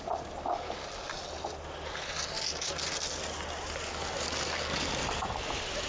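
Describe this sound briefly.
Racing skis carving giant slalom turns on packed snow.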